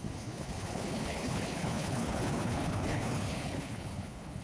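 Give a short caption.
Atlantic surf breaking on a sandy beach.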